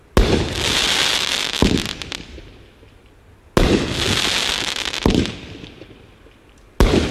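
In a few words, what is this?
fireworks cake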